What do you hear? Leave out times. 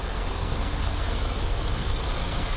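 Air-cooled Deutz V12 quad-turbo diesel running loudly on a chassis dyno.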